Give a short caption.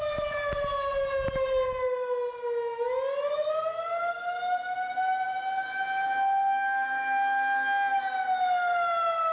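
Federal Signal 2001-130 electromechanical outdoor warning siren sounding the attack signal: a loud wail that falls slowly.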